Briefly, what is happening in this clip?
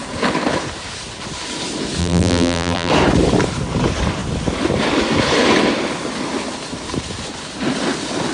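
Wind rushing over a phone microphone while sliding down a groomed ski slope, mixed with the hiss and scrape of snow underfoot; the rush swells louder several times.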